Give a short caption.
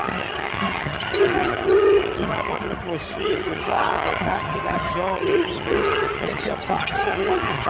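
Live college basketball game sound in a large arena: a basketball bouncing on the hardwood court and many short squeaks from players' shoes over a steady crowd murmur.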